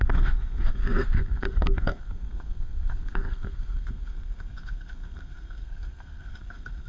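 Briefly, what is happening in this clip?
A ridden horse's hooves on a leaf-strewn dirt track, heard from the saddle.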